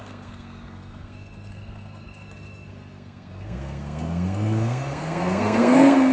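Nissan GT-R's twin-turbo V6 idling steadily, then revving as the car accelerates away; the engine pitch climbs for about two seconds and drops back just before the end.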